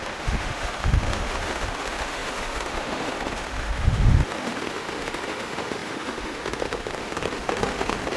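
Steady rain falling on a tarp overhead, individual drops ticking on it, with a brief low rumble about four seconds in.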